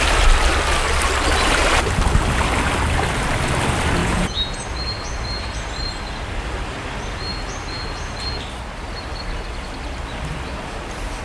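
Fast-flowing river water rushing, a loud steady rush that stops suddenly about four seconds in. After that comes a quieter outdoor background with scattered short high chirps.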